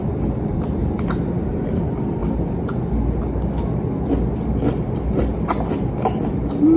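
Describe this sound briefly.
Close-up chewing of a mouthful of brown rice noodles with beef and okra, with scattered small clicks, faint overall.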